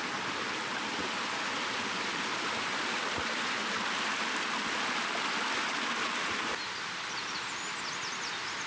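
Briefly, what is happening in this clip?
A mountain stream rushing steadily.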